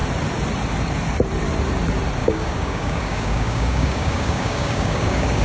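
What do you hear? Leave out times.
City buses running and manoeuvring, a steady low engine rumble with general traffic noise.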